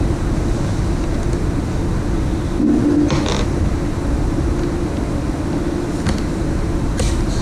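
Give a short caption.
A steady low mechanical hum, with a few short sharp clicks.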